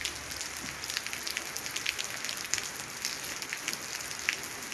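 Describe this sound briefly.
Calm, light rain falling steadily on a wet asphalt street and tree leaves, with many individual drops ticking.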